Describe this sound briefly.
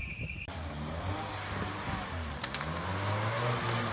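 UAZ-469 off-roader engine revving up and down unevenly as it drives through mud, with a wash of noise from the churning wheels.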